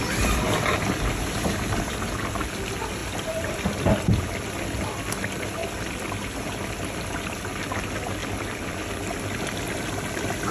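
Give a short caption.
Chunks of sheep meat cooking in their own fat in a pot, a steady sizzle and bubbling.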